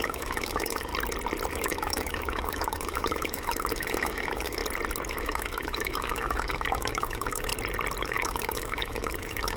The Seine river is 777,6 km long. This is here the sound of the countless streamlets which nourish the river. Water gushes from holes near every walk path.